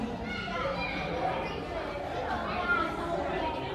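Indistinct chatter of visitors, with children's voices among it.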